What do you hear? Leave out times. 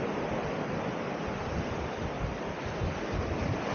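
Sea surf washing onto the shore, with wind buffeting the microphone.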